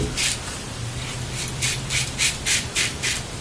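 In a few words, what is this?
safety razor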